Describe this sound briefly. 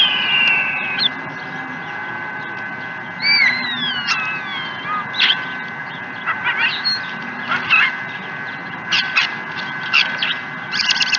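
European starlings calling: a mix of whistles, including falling slurred whistles, a loud nasal call and short clicks, ending in a fast clicking rattle. A faint steady high hum runs underneath.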